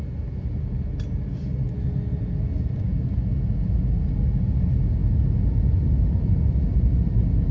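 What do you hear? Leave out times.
Cabin noise of an Airbus A321 on the ground: a steady low rumble with a faint high whine.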